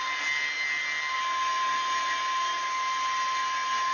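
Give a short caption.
Evolution Rage table saw running with a steady whine as its blade cuts a diagonal through plywood pushed on a sled jig.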